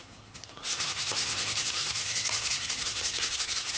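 Sandpaper rubbed back and forth across the underside of a plastic three-blade drone propeller blade in quick, even strokes that start about a second in. It is taking excess plastic off a heavy blade to balance the prop.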